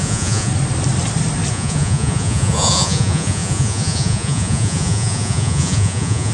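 Steady low background rumble with a thin, steady high whine above it, and a short high-pitched call about two and a half seconds in.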